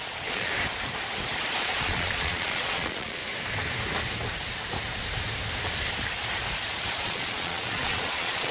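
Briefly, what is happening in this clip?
Strong thunderstorm winds gusting against the microphone with rain, a dense rushing noise with uneven low buffeting.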